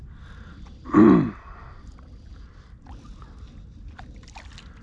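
Small, scattered splashes of shallow water under a steady low rumble. A short vocal exclamation falls in pitch about half a second in and is the loudest sound.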